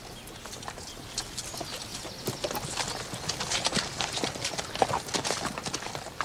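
Several horses' hooves clip-clopping at a walk, an uneven patter of hoof strikes that grows louder about two and a half seconds in.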